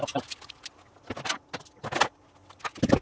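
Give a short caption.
Steel F-style bar clamps and trigger clamps clacking and knocking against a wooden rack and against each other as they are slotted in one after another: irregular sharp knocks and rattles with short pauses between.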